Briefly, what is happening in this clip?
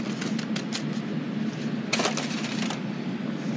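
Paper cut-outs and crumpled plastic rustling and clicking as they are handled and shifted.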